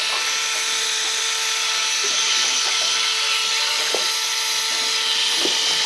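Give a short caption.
A motor running steadily: a constant whine over a broad hiss, with a few faint clicks.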